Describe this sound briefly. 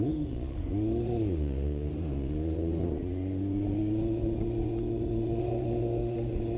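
Honda CB600F Hornet's inline four-cylinder engine running under the rider.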